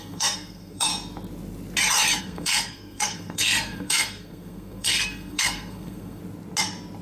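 Spoon scraping and clinking against a stainless steel pan as it pushes melting butter around: about a dozen short, irregular strokes, roughly two a second.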